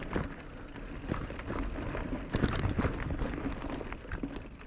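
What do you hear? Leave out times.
Mountain bike riding down a dirt trail: tyres running over dirt and leaves, with frequent rattles and clicks from the bike over bumps and a deep wind rumble on the microphone.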